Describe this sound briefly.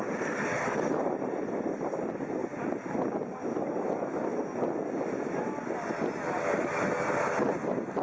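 ATR 72-500's twin Pratt & Whitney PW127 turboprop engines running at taxi power.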